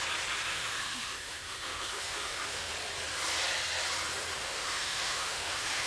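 Water from a garden-hose shower nozzle spraying onto a Ford Bronco's washout interior floor: a steady hiss of spattering spray.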